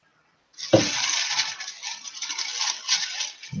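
A knock about a second in, then about three seconds of irregular rustling noise.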